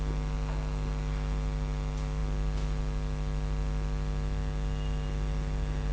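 Steady electrical mains hum with many even overtones, and a few faint short scratches of a marker pen on a whiteboard.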